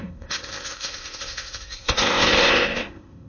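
Astrology dice being shaken and rolled: a rattle of many small hard clicks that grows into a louder clatter about two seconds in, then dies away.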